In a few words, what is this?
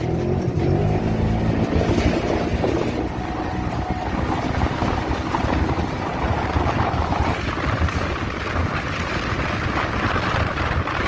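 UTV engine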